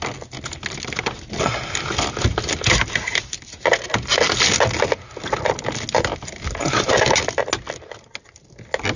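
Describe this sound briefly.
Plastic wiring-harness connectors under a car's dashboard being pressed at their release tabs and pulled apart, with irregular clicks, rattling and rustling of the loose wires.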